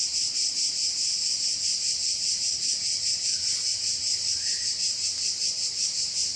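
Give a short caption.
Chorus of insects trilling: a steady, high, fast-pulsing buzz that grows slowly louder.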